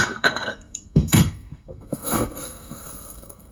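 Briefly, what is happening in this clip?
Tabletop handling of glassware and food. A stemmed glass clinks and rings a few times as yogurt is spooned into it from a plastic tub.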